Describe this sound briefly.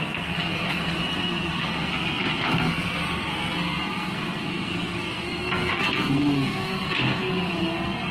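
Hitachi hydraulic excavator running steadily while it digs and swings, with a steady engine hum and a high steady tone from the machine. Its bucket scrapes into a pile of dirt and rock and drops a load into a dump truck, with several sharp clanks and clatters of rock and steel.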